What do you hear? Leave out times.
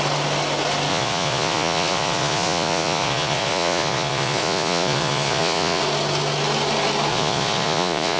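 Electric vibrating table of a paver block making machine running with a loud, steady hum, shaking concrete-filled plastic paver moulds to compact the mix.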